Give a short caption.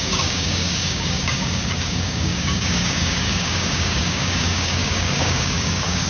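Food sizzling on a steel hibachi flat-top griddle.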